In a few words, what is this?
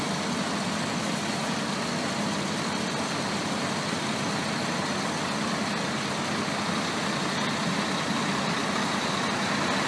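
truck engine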